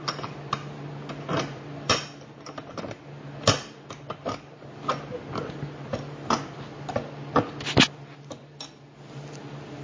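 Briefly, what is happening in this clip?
Irregular clattering and knocking of hard objects being moved and handled on a cluttered workbench, over a steady low hum.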